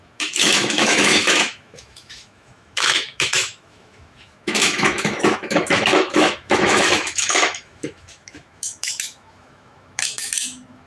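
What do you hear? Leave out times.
Plastic toy kitchen pieces (toy cutlery, plates and play food) clicking and clattering against each other and the table as they are handled and set down, in irregular bursts with a few quiet pauses.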